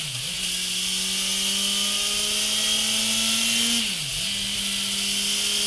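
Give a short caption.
2017 Suzuki GSX-R1000 inline-four revving hard on a test bench, accelerating up through the gears on its stock exhaust. Its pitch climbs steadily, with two brief drops at upshifts, under a strong hiss.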